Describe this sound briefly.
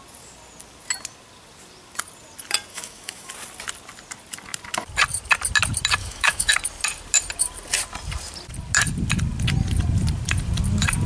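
Metal pestle pounding and grinding gongura leaves in a metal mortar.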